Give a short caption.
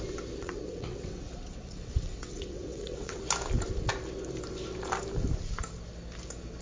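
Kitchen utensils clinking and knocking against dishes.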